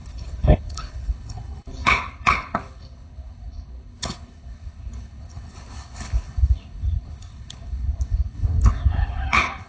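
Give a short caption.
Meat cleaver chopping small fish on a thick round wooden chopping block: a handful of sharp chops, several in quick pairs, with long pauses between. Chickens cluck faintly in the background.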